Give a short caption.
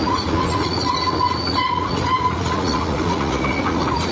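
Komatsu PC200-8 hydraulic excavator travelling and turning on its steel crawler tracks over concrete. The diesel engine keeps up a steady low hum while the tracks squeal high-pitched and creak, the squeals coming and going.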